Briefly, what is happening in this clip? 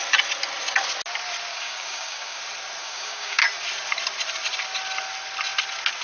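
Sand poured from a stainless steel saucepan into a sheet-metal box.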